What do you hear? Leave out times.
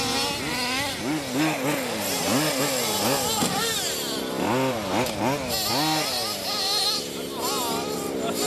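Several radio-controlled cars driven hard at once, their motors revving up and down constantly, with several rising and falling pitches overlapping.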